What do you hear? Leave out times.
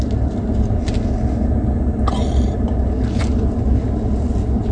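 Steady low rumble of a Ford F-150 idling with its air conditioning running, heard inside the cab, with a few faint clicks and rustles from eating a sandwich over a paper wrapper.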